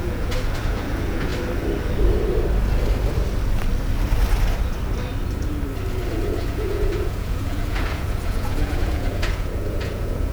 Soundscapes > Urban
250725 09h15 Albi Cloître Saint Salvy - OKM1
Subject : Cloître Saint Salvy ambience, facing north. Date YMD : 2025 July 25 Location : Albi 81000 Tarn Occitanie France. Soundman OKM1 Binaural in ear microphones. Weather : Light grey sky (with small pockets of light). A few breezes About 16°c Processing : Trimmed and normalised in Audacity.
City, July, grey-sky, OKM1, OKM-I, Tascam, France, field-recording, cloister, in-ear-microphones, Tarn, Albi, 81000, Occitanie, Binaural, cloitre, 2025, Morning, Soundman, FR-AV2, Friday, garden, in-ear